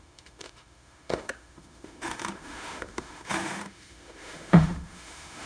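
Unboxing sounds: cardboard packaging and plastic wrap being handled, with short rustles and scattered taps, and a louder knock about four and a half seconds in.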